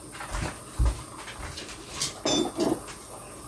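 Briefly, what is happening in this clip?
A few knocks and clatters of a kitchen cupboard door and glass spice jars being handled.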